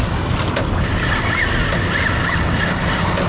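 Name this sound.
fish splashing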